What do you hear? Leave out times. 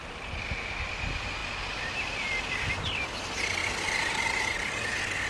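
Brushed electric motor and drivetrain of a Helion Dominus 1/10 short-course RC truck whining as it drives.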